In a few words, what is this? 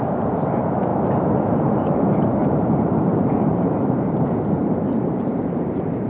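building collapse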